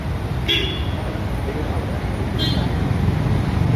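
Vehicle engine idling with street traffic around it, and two short high-pitched toots: one about a second in, another near three seconds.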